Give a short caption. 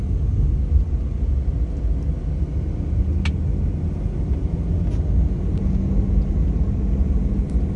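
Car moving along a road, heard from inside the cabin.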